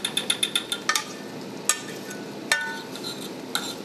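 A metal utensil clinking rapidly against a frying pan while scrambling eggs, about ten quick taps in the first second, then a few single knocks spaced out over the rest, over the steady sizzle of the eggs frying.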